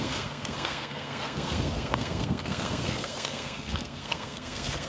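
Wind buffeting the microphone: a steady, gusty low rumble.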